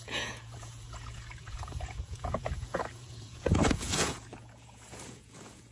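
Camera handling noise in tall weeds: grass brushing and rustling against the microphone, with soft clicks and one loud thump about three and a half seconds in. A faint low steady hum lies underneath.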